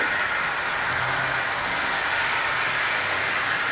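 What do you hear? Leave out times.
00 gauge model GWR 5700 class pannier tank locomotive running with its train along the track.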